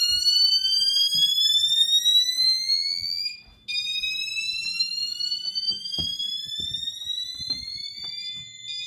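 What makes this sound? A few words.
fire alarm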